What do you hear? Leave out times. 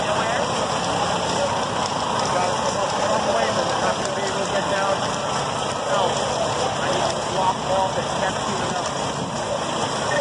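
Steady noise of a fully involved house fire burning, mixed with fire engines running at the scene, with indistinct voices throughout.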